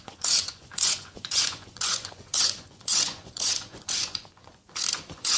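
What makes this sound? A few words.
ratchet wrench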